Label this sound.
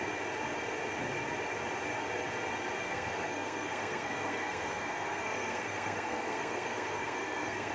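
gas burner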